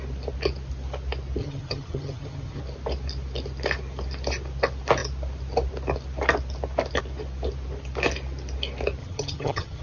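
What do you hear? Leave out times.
Close-miked chewing of chewy yakgwa, a Korean honey cookie: many irregular small clicks and smacks of the mouth working the dough, over a steady low hum.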